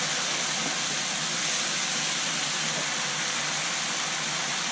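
Chopped onions frying in oil in a steel kadhai over a medium gas flame, with a steady, even sizzle.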